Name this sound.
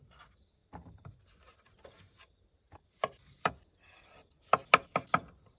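chopping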